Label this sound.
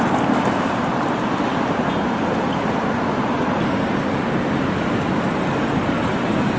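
traffic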